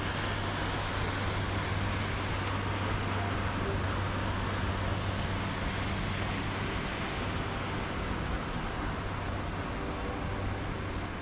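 A boat engine running at a steady drone, under a broad rushing hiss of wind and water.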